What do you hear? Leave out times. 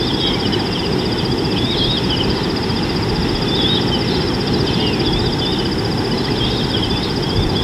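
Wild birds calling at a watering hole: many short, high chirps throughout.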